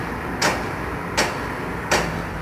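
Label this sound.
hammering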